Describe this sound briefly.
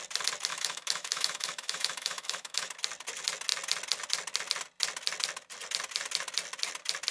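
Typewriter key strikes.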